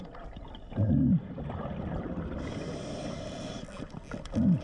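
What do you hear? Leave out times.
Scuba diver breathing through a regulator underwater, in a slow, even cycle. Each inhale is a high hiss and each exhale a low gurgling rumble of bubbles.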